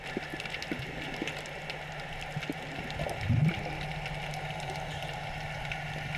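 Underwater ambience heard through a camera's waterproof housing: a steady low hum with scattered faint clicks and crackles, and a short low thump about three and a half seconds in.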